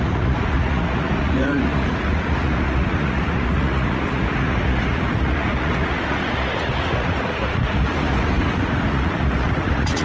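Steady urban outdoor background of road traffic: an even rushing noise with low rumble, without distinct events.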